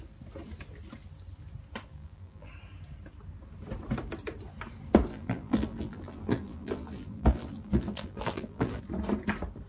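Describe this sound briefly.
Wet, pureed vegetable mix being tipped out of a plastic tub and scraped out by hand onto raw mince. It gives an irregular run of squelches, slaps and plops, with knocks from the plastic tub.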